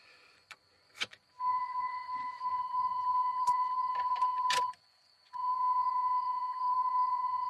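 Dodge Ram cab's warning chime sounding a loud, steady high-pitched beep after a few clicks of the key going into the ignition. It stops briefly just after a sharp click about four and a half seconds in, then starts again. The chime goes with the key on and the driver's door open: the dash shows a door-ajar warning.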